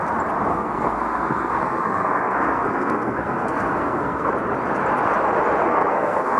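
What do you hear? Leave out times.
Steady ride noise from a camera mounted on a vehicle moving along a narrow lane.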